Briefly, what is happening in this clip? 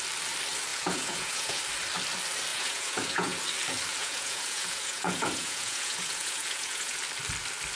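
Sliced onions, green chillies and whole spices sizzling steadily in oil in a non-stick frying pan as the onions brown.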